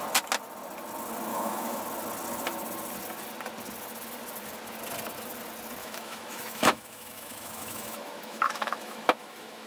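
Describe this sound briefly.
Abrasive pad scrubbed by hand over the metal housing of a vintage Porter-Cable BB10 belt sander, a steady rasping scrub with a few sharp knocks as the pad or hand catches the casing.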